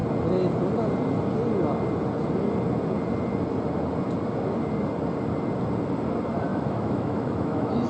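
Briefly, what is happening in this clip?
Station platform ambience around a stationary Izukyu 2100 series electric train: a steady hum with a faint held tone, and indistinct voices of people on the platform.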